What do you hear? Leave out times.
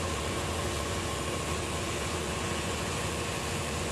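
Sawmill engine running steadily at idle.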